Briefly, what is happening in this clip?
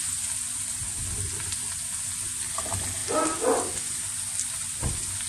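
Diced vegetables frying in hot oil in a non-stick crepe pan: a steady sizzle, with scattered knocks and clatters as pieces go in and are moved about.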